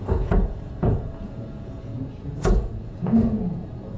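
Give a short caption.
Steel-tip darts thudding into a Winmau Blade 6 sisal bristle dartboard: a series of sharp knocks.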